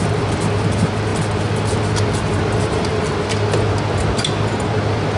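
Hands working on rubber heater hoses and their fittings behind the engine, making faint clicks and one sharper click about four and a half seconds in, over a steady low machine hum.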